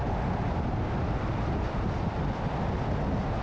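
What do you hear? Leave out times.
Steady road and tyre noise of a car driving at speed, with the rumble of its engine, unbroken throughout.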